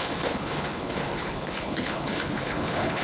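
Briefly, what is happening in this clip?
Paintbrush stroking natural shellac onto a thin embossed gold metal-foil star: a long run of quick, light, scratchy brush strokes, with a couple of small clicks just before they start.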